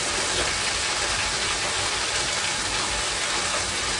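Garlic scapes frying in a pan on a portable gas burner, sizzling softly and steadily with faint crackles while still cooking through, not yet done. A single light click near the end.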